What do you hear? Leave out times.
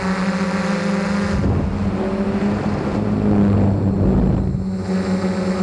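S-500 quadcopter's motors and propellers running in flight, heard close up from the onboard camera: a loud steady buzz whose pitch shifts up and down as the throttle changes.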